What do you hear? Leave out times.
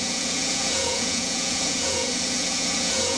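Hercus PC200 CNC lathe turning 6061 aluminium, its spindle running under a steady hiss of air from the Noga air mister.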